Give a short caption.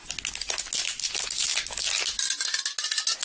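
Close-miked ASMR trigger sounds: long fingernails tapping on a plastic bottle held at the microphone. A fast run of taps comes first.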